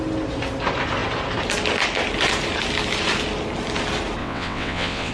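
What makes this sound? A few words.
bubble wrap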